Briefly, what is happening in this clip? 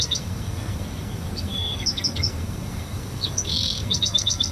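Small birds chirping and calling, with several quick runs of rapidly repeated high notes.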